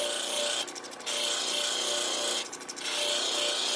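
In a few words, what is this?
lapidary wheel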